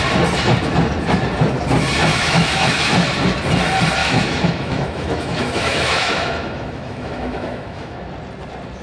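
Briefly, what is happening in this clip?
DR class 03 steam locomotive working under steam.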